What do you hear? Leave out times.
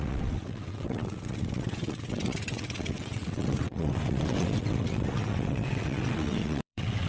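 Motorcycle riding at road speed: wind rushing over the rider's camera microphone with the engine running underneath.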